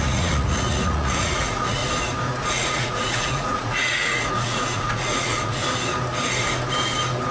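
Rhythmic hissing pulses, about two to three a second, over a steady hum, with one louder rush about halfway through: a cycle ergometer pedalled hard and a rider's heavy breathing during a maximal exercise test.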